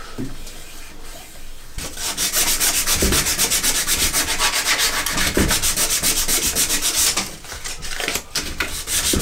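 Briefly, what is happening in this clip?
Hand sanding of old, worn wooden chair parts.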